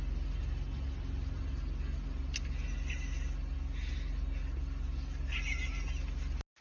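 Steady low rumble inside a car's cabin, which cuts off abruptly near the end. It is followed by two short, sharp animal calls, each dropping in pitch.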